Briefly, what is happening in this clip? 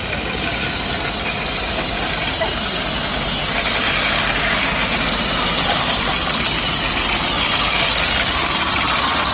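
Garden-scale model train running on the track, getting gradually louder as it comes nearer.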